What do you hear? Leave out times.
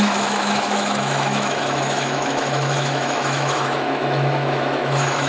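Milling machine end mill cutting a steel casting, a steady rhythmic machining chatter with an even low pulse.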